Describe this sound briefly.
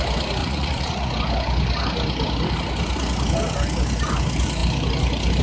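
Steady low rumble of idling vehicle engines.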